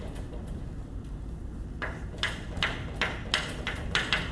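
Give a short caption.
Chalk tapping and scraping on a blackboard as writing goes on, in short sharp strokes.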